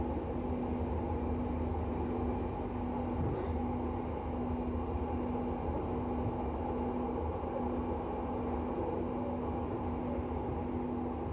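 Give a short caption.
Palembang LRT car running along its elevated track, heard from inside the car: a steady rumble with a constant low hum.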